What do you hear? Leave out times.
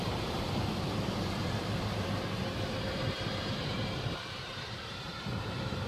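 Rice combine harvester running at work, its engine and threshing machinery cutting lodged rice.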